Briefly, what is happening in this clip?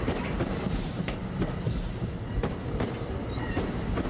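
NJ Transit MultiLevel double-deck commuter coaches rolling past close by.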